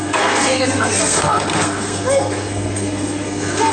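Dishes clatter sharply about a third of a second in, followed by a few lighter knocks, over a steady low hum and brief snatches of voices.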